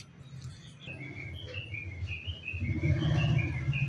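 A bird chirping: a quick, regular run of short high notes that hop up and down between a few pitches, starting about a second in. Under it is a steady low hum that grows louder about three seconds in.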